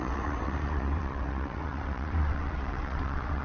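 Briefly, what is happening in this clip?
Steady road traffic noise: a continuous low rumble with no distinct events.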